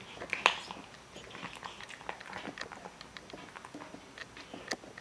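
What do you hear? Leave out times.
Domestic cat with stomatitis eating, with faint irregular chewing and mouth clicks as it picks up bits of food.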